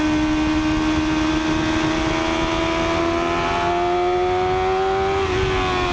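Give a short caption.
Sport motorcycle engine heard from on board at speed, pulling up and easing off in turn.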